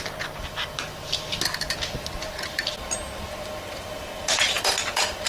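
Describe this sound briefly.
Small parts and wiring being handled by hand on a workbench and a metal rail frame.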